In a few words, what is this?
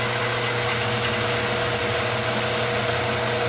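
milling machine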